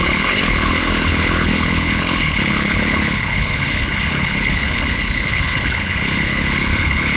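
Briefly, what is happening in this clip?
Dirt bike engine running as it rides a rough trail, with wind rushing over the camera microphone. Sharp knocks and rattles from the bike hitting bumps come through several times.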